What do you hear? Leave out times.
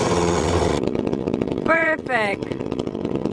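Two-stroke chainsaw running while cutting through the base of a Christmas tree trunk.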